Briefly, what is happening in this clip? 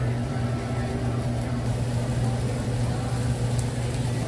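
A steady low machine hum, even in level, with no separate knocks or clicks standing out.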